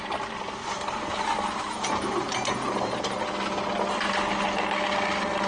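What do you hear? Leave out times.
Platter ski lift, a 1967 Städeli (WSO) surface tow, running while a skier rides it uphill: a steady mechanical hum with several tones, skis sliding over the snow, and a few short knocks.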